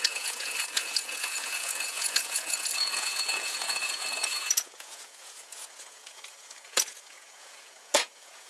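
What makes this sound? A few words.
camp cookware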